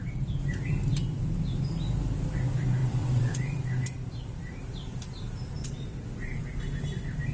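Caged songbirds giving short, scattered chirps and call notes, with a few sharp ticks, over a steady low background rumble.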